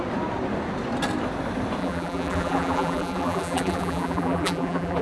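Steady wash of rain and traffic passing on a wet street, with a few short sharp clicks spread through it.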